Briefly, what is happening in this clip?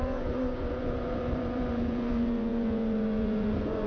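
Inline-four exhaust note of a 2017 Honda CBR1000RR Fireblade through a Toce Performance Razor Tip exhaust while riding at highway speed.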